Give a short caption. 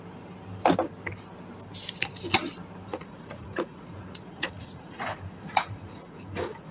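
Handling noise at a tabletop.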